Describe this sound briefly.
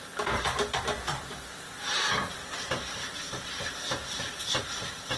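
A utensil stirring ganache in a metal mixing bowl over a bain-marie.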